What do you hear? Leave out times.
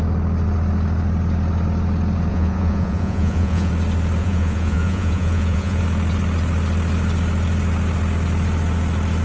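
IHC 633 tractor's diesel engine running steadily under load while it pulls a spring-tine harrow, heard close up from the tractor.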